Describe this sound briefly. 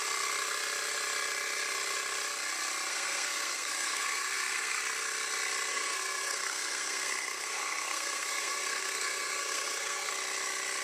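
Air compressor running steadily as it pumps air into a tire through the valve stem to reseat the bead.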